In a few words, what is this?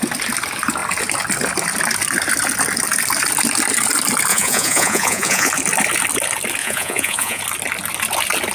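water feature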